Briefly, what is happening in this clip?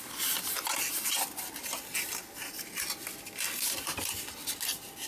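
Snap-off utility knife scoring and cutting thin card along a steel ruler.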